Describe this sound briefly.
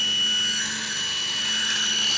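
Laser cutter's fans running with a few steady tones, with light clicks and rubbing as the cut sheet is handled.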